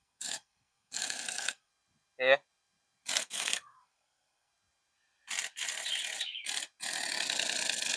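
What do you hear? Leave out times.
Compact twin-hammer pneumatic impact wrench run free in a series of short trigger bursts, its air motor whining up and coming off again each time.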